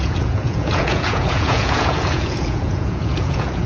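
Steady rush of wind on the microphone over water sloshing and lapping in a swimming pool as a child swims.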